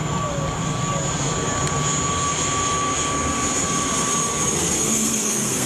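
Twin-engine turboprop airliner on landing approach passing low overhead: steady propeller drone with a high turbine whine, growing louder as it comes in. Near the end the whine and the engine tone drop in pitch as it passes over.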